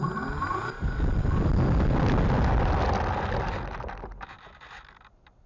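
The RC P-51D Mustang's motor spins up with a rising whine. Its propeller blast then buffets the nose-mounted camera's microphone as a loud rushing noise for about three seconds before dying away. A few short clicks follow near the end.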